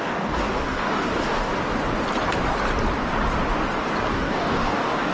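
Steady rush of a fast-flowing river, an even noise without pauses, with a few faint ticks over it.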